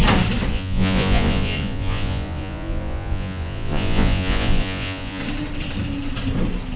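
City bus driving along, heard from inside the cabin: a steady low engine and road rumble with a few short knocks and rattles.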